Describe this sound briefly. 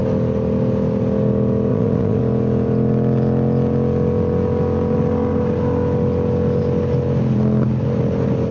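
Yamaha R7's parallel-twin engine through a Toce full-system exhaust while riding.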